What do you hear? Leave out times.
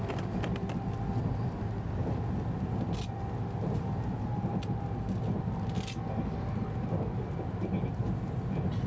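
700 Series Shinkansen running at speed, heard inside the passenger cabin.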